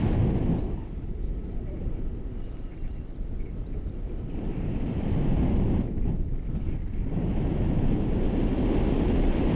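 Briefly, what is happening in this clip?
Airflow buffeting a selfie-stick action camera's microphone in paragliding flight: a loud low rushing that swells and eases in several gusts.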